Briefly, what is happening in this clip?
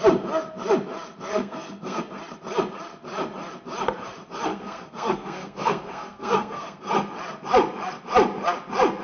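Wooden-framed turning saw cutting a curve through a pine board by hand.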